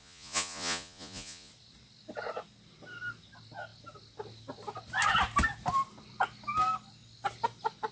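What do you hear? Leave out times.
Chickens clucking and squawking in short calls, with a few sharp clatters.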